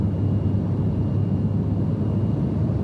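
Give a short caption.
Steady engine and airflow noise heard inside the cabin of an airplane in flight: a loud, even low hum with a faint high whine running under it.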